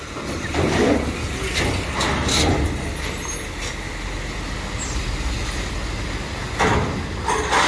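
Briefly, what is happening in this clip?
Diesel cargo truck engine running at low speed as the truck creeps up a steel ferry loading ramp, a steady low rumble.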